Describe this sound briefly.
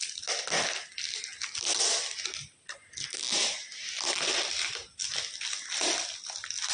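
Gift wrapping paper being crumpled and torn open by hand, in irregular bursts of crinkling and ripping.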